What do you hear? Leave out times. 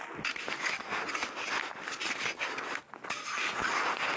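Close scraping and rustling right at the microphone of a body-worn camera as it rubs against clothing and is handled.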